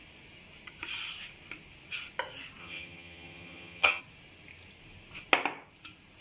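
Hands mixing flour into dough in a metal platter: soft rubbing and scraping with a few sharp clinks and knocks against the metal, the loudest about three and a half and five and a half seconds in.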